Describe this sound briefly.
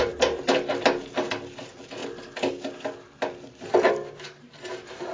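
Irregular metallic clanks and knocks, about a dozen sharp hits each with a brief ring, from work on the sheet-metal cabinet and blower housing of an old Carrier furnace.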